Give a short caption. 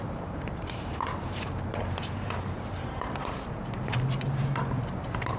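Pickleball paddles hitting a plastic pickleball in doubles rallies.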